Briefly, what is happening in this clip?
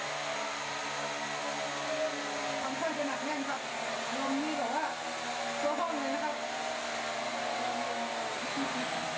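Large TY923 toy camera quadcopter's four motors and propellers whirring steadily as it hovers and manoeuvres, the pitch wavering with throttle.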